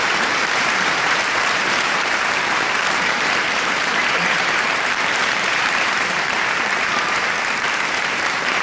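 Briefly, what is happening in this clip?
Large crowd applauding: steady, dense clapping from many hands.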